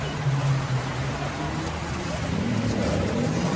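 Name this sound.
band saw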